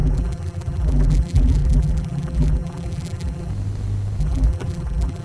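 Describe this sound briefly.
Steady low hum with an even hiss over it: the background noise of an old film soundtrack, with no speech or distinct sound events.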